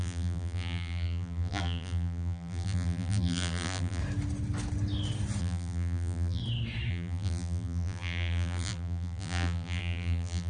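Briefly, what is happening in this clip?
Weeds being pulled by hand from damp soil: repeated short ripping and tearing sounds as roots let go, with scattered clicks.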